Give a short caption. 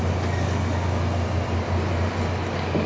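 VIA Rail stainless-steel passenger cars rolling past close by: a steady rumble of steel wheels on rail, with a couple of sharp clicks.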